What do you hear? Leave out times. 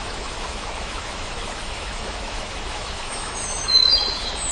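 Small songbirds chirping and trilling in clusters of short high notes.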